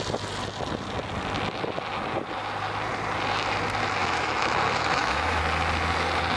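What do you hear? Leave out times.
Cars on the road.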